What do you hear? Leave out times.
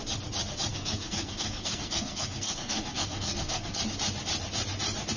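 A peeled raw potato grated by hand on a flat stainless-steel grater.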